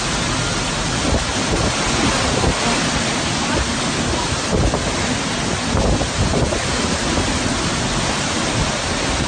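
Hurricane-force wind and driving rain: a dense, steady rush of noise, with gusts buffeting the microphone several times.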